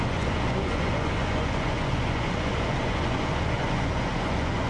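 Fire engine's diesel engine running steadily close by: a constant low drone under an even wash of noise.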